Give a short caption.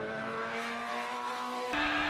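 Open-wheel race car engines at speed.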